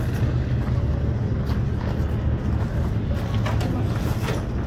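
1924 Moto Guzzi C4V 500's four-valve horizontal single-cylinder engine running steadily, with a few short sharp ticks over it.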